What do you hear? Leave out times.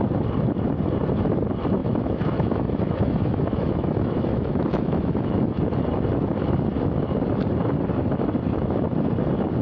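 Steady wind rushing over a bike-mounted action camera's microphone, with road and tyre noise from a road bike ridden at speed.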